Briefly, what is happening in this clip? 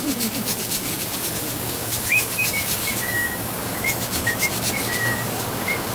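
Steady hiss of spraying water.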